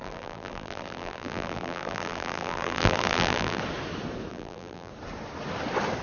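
Ocean waves breaking on a beach, one wave crashing about three seconds in and another near the end, with wind on the microphone.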